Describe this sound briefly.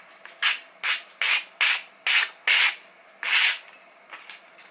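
Freshly sharpened kitchen knife slicing through glossy magazine paper to test the edge.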